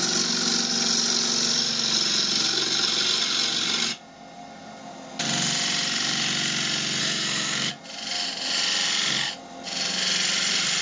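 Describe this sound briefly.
Lathe tool cutting a spinning mulberry blank: a loud continuous hiss of the cut.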